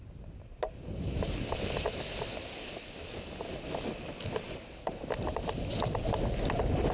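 Wind rushing over the microphone, growing louder as the paraglider pilot is pulled faster along the ground by the winch tow line, with scattered clicks and knocks, the sharpest about half a second in.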